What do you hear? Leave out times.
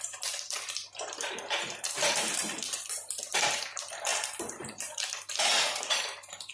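Pots, dishes and utensils clattering irregularly, with splashing water.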